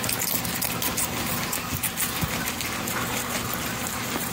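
Guinea pigs chewing hay and fresh greens: faint, quick crunching clicks, busiest in the first second and sparser after.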